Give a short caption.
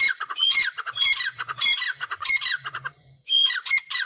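Grey francolin calling: fast runs of sharp, repeated notes in two long spells, each broken into three bursts.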